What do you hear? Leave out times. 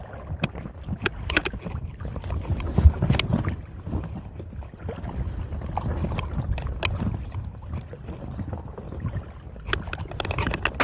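Paddle strokes splashing and water sloshing around an inflatable kayak, in irregular bursts, with a low rumble of wind on the microphone.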